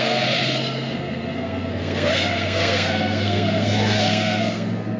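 FPV racing quadcopters' brushless motors whining as they fly the course, the pitch wavering up and down with the throttle and swelling louder in the middle.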